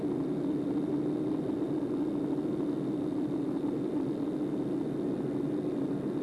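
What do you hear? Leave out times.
Jet airliner in flight, heard from inside the cabin: a steady, even rushing drone of engine and airflow noise that does not change.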